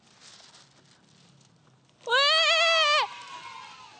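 A single loud, high cry with a quivering, wavering pitch, about a second long, beginning a little over two seconds in after a faint steady outdoor background.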